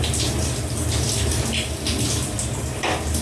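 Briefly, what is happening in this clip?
Shower water running.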